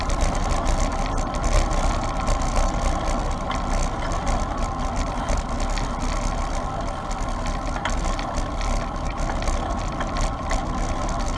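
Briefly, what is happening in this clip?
Steady wind and road noise on a camera riding along with a moving bicycle, a constant low rumble with a faint hum over it.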